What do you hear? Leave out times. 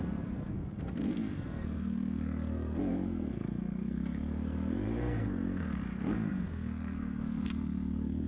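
Kawasaki 250cc dirt bike engine, heard close up from the rider's helmet camera, revving up and down again and again as the rider accelerates, shifts and backs off over rough trail.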